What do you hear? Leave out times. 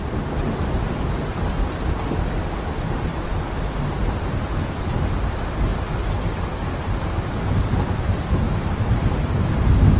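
Steady rain with thunder rumbling low.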